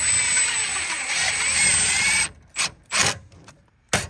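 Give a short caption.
Cordless drill driving a screw through the back of a metal meter socket cabinet into a PVC backing board.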